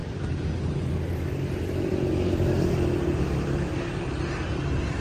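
Road traffic: a motor vehicle's engine hum swelling to a peak about two and a half seconds in and easing off as it passes.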